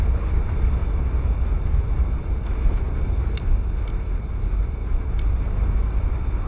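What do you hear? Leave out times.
Wind buffeting the microphone of a camera riding on a moving bicycle: a loud, steady low rumble, with scattered clicks and short rattles.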